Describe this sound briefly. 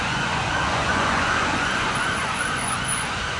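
UK ambulance siren on a Fiat Ducato ambulance responding to an emergency call: a falling wail switches to a fast, repeating yelp that slowly fades as the vehicle moves away.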